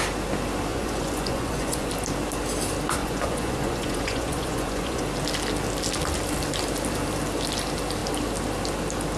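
Chopsticks stirring and lifting instant noodles out of broth in a bowl: faint, scattered wet drips and small clicks, with one sharper click about three seconds in.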